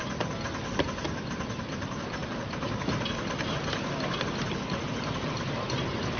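A miniature steam locomotive running with its train along the track: a steady rumble of wheels on rails, broken by scattered sharp clicks.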